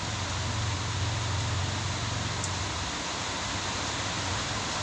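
Heavy rain falling steadily, an even hiss with a low hum beneath it.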